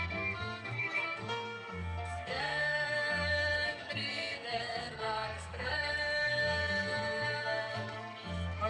Rynek Kościuszki, Białystok, Poland - Wschód Kultury - Inny Wymiar 2018 cz.5
30 August 2018